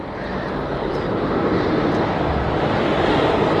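City bus passing on the street close by: a steady rushing of engine and road noise that swells over a few seconds and cuts off abruptly at the end.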